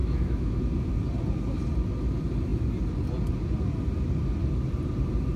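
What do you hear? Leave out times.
Airliner cabin noise in flight: a steady low roar with a thin, steady whine held throughout.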